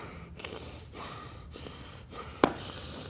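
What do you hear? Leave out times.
A woman's heavy, ragged breathing and gasps as she struggles on the floor, hurt and bleeding. Three sharp, louder sounds break in.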